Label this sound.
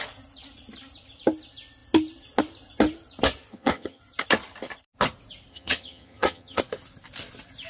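chopping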